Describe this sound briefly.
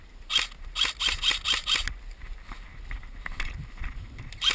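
Airsoft guns firing in quick runs of sharp clicks.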